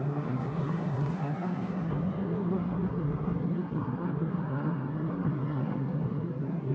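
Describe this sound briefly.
Suzuki Swift Sport's 1.4-litre turbocharged four-cylinder engine, fitted with an upgraded turbo, running hard with a steady engine note, heard from inside the cabin with road noise.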